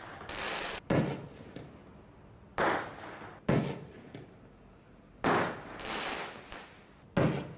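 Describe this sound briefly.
Standard Fireworks Laserquest ground fountain spraying sparks.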